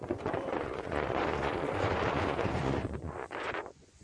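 Wind buffeting the microphone: a loud, steady rushing rumble that drops away just before the end.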